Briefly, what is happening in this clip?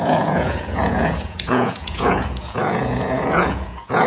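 Dogs play-growling during a tug-of-war over a rope toy: a rough, continuous growl that swells and dips in short bouts, with a few sharp clicks.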